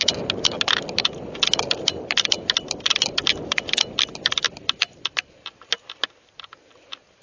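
Rapid rattling and clicking from a camera rig worn by a moving dog, with rustling underneath. The clatter is dense for about six seconds, then thins to scattered clicks.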